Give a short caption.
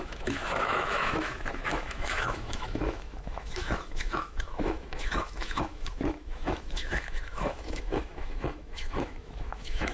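Shaved ice coated in matcha powder being bitten and chewed, a dense, continuous run of crisp crunches.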